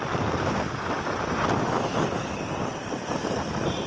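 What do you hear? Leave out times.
Steady noise of riding a motorbike on the road: the bike's engine and the rush of wind over the microphone.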